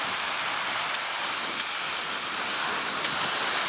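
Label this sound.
sea waves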